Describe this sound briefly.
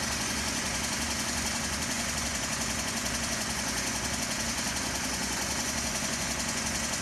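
Ditch Witch 350L trencher's engine running steadily with a low, even throb.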